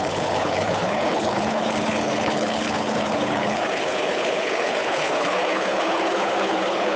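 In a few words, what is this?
drag car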